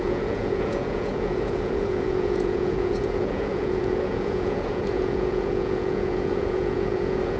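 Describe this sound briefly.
A steady mechanical hum, like a small motor or fan running, with a few faint light clicks scattered through it.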